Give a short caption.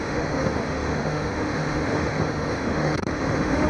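Johnson 90 hp V4 two-stroke outboard running steadily with the boat under way, under wind on the microphone and water rushing past the hull.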